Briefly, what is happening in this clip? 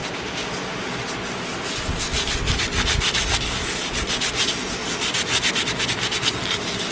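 Hand scrubbing with an abrasive, rubbing corrosion off the metal stud of a DeWalt wet tile saw trolley where a guide-wheel bearing seats.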